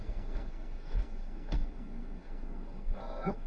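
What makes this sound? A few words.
cat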